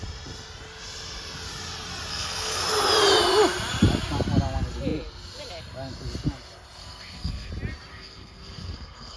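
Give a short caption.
Freewing Me 262 twin electric-ducted-fan RC jet making a pass.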